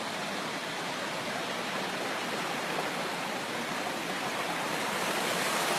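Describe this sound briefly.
Rocky mountain stream rushing over boulders and small cascades.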